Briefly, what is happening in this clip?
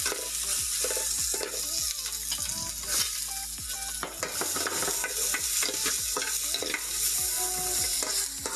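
Sliced ginger sizzling in hot oil in an aluminium pot, the sizzle starting suddenly as it goes in, while a metal ladle stirs it.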